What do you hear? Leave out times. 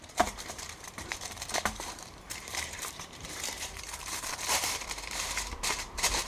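Aluminium foil wrapper of a dark chocolate bar crinkling and crackling as it is peeled open by hand.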